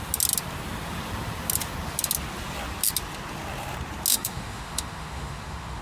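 Hand socket ratchet clicking in six short runs as it is swung back and forth, doing up the bolt of a crankshaft position sensor, over a steady low rumble.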